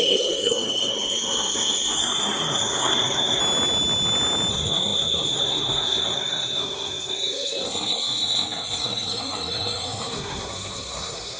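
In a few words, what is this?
jet engine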